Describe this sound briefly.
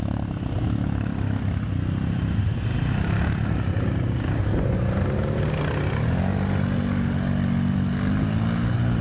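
Quad ATV engine running and revving as it drives through a shallow river, its pitch rising and falling with the throttle, over a steady rush of water splashing.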